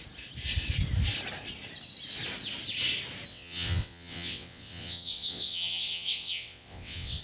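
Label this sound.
birds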